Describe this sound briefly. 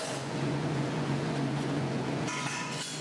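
Metal glassblowing hand tools clinking and knocking against the glass and the steel bench, a few sharp strikes spread through.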